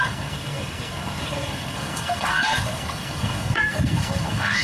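Spatula stirring and scraping stir-fried pig ears and vegetables in a wok over a steady sizzle. There are four scrapes, and the third, about three and a half seconds in, is a sharp ringing clink of the spatula against the wok.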